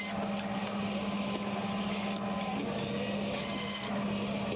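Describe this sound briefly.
Band saw (bone saw) motor running with a steady hum while its blade slices through fish pieces. A brief harsher rasp comes several times as the blade goes through.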